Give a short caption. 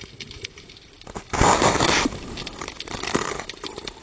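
Muffled water noise picked up by an underwater camera's microphone, with irregular swishing swells and knocks as the camera moves through the water.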